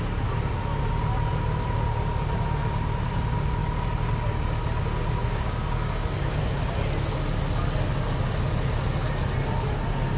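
Motorcycle engine running with a steady low drone that holds even throughout, with a faint thin steady whine above it.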